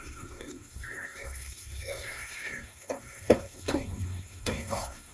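Metal spoon scraping and clinking against a steel pan while stirring frying onions, with several sharp knocks in the second half.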